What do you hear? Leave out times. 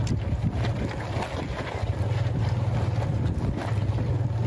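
Small Yamaha underbone motorcycle engine running steadily as the bike is ridden over loose river stones, with scattered clicks and crunches of the stones under the tyres.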